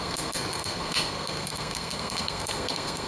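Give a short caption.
Needle-nose pliers clicking against stainless steel wire as it is twisted and pulled snug around a plastic door-switch body.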